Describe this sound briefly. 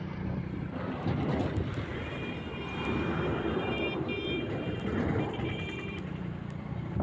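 Road traffic noise.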